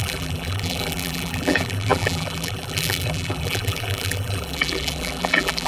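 A few light clicks and taps of a paintbrush and ceramic molds against a dish and a stone countertop while a coating is brushed into a bisque-fired clay mold, over a steady low hum.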